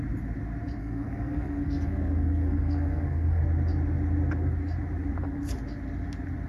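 Steady low hum, a little louder in the middle, with faint scattered ticks and taps from fingers handling a plastic Tombow Air-press ballpoint pen and its wire clip.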